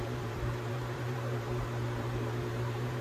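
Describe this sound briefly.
A steady mechanical hum, like a small motor running, with a faint hiss over it and irregular low bumps throughout.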